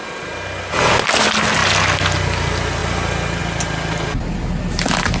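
A car tyre rolls onto a whole yellow melon on asphalt, which bursts with one sharp crack about a second in and splits apart in a spray of noise, over the steady low hum of the slowly moving car. Near the end a quick run of crackling crunches starts as another item is crushed.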